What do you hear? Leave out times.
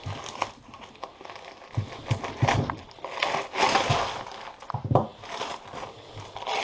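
Newspaper packing being crumpled, unfolded and handled, an irregular run of crinkling and rustling with some tearing. There are a few sharp knocks in among it.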